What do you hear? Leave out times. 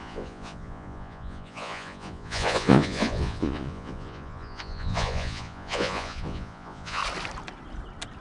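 A hooked fish splashing and thrashing at the water's surface beside a small boat, in about seven short bursts.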